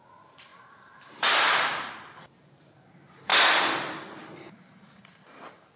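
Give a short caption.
A baseball bat hitting pitched balls in batting practice.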